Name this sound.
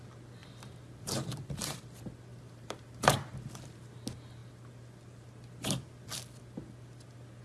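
slime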